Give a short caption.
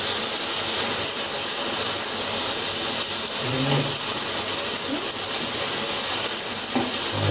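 Capsicum and onion sizzling steadily in hot oil in a kadai as they are stir-fried with a metal slotted spatula.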